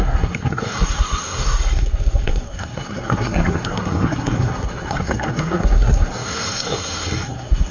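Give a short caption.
Underwater sound of scuba breathing.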